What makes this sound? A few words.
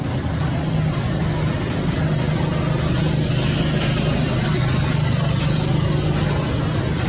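traffic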